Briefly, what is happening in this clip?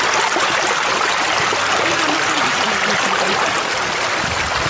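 A shallow mountain stream flowing and splashing over rocks in small cascades, fed by water welling out of a cave at the foot of a rock wall.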